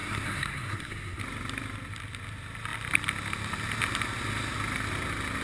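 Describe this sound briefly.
ATV engine running steadily as the quad rides a wet, puddled dirt trail.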